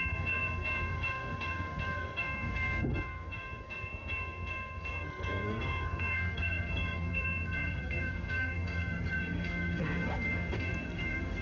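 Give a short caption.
Grade-crossing warning bell ringing on and on over the low rumble of a BNSF GP60M-3 diesel locomotive drawing slowly closer.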